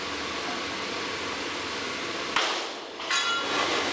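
A single sharp metallic clang of a hammer striking steel, ringing briefly, over the steady rush of the forge's air blower.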